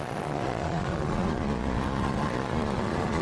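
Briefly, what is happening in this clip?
Side-by-side buggy's engine running under load from on board, its pitch rising and falling several times as the throttle opens and closes over the dunes.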